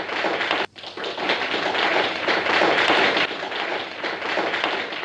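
Audience applauding, loudest about halfway through, with a brief dropout about a second in, then cut off suddenly near the end.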